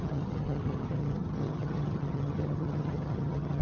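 Steady low rumble of a car in motion heard from inside the cabin: engine and road noise with no change in level.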